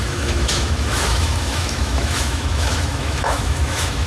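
A wooden spoon stirring a thick mix of okra, bacon and tomato purée in a metal pan, scraping and knocking against the pan, with a few sharp clicks, the loudest about three and a half seconds in.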